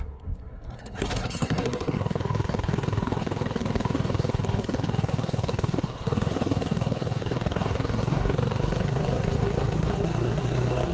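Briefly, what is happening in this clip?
Coleman CC100X 3 hp single-cylinder four-stroke engine, fitted with a 19 mm Mikuni-style slide carburetor, held at full throttle on a top-speed run.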